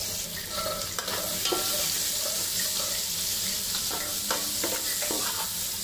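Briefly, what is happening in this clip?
Chopped onion and spring onion sizzling in hot oil in a pan while a spatula stirs them, with repeated short scrapes and knocks of the spatula against the pan.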